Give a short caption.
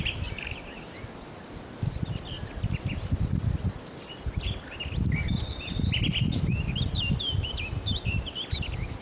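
Several wild birds singing and calling in short chirps and trills, over an insect chirping in a steady, even, high pulse.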